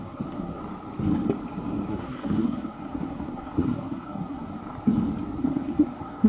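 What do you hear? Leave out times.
Underwater sea ambience picked up by a submerged camera: water sloshing and rushing.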